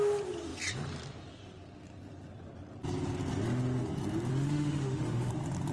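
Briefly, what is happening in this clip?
Drag car engine held at high revs through a tyre-smoking burnout.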